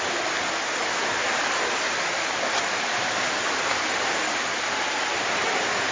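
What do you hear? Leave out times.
Steady rush and splash of churned swimming-pool water from a child swimming front crawl, with no distinct individual splashes standing out.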